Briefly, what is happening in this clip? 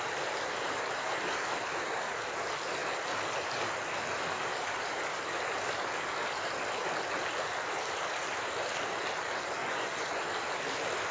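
Shallow river flowing: a steady, even sound of running water.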